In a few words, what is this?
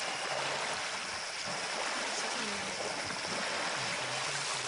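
elephant splashing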